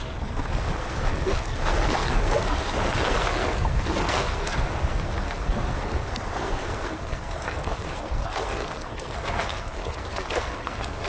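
Small waves washing over a shingle beach: a soft hiss of water and pebbles with gentle swishes every second or so, over a low rumble.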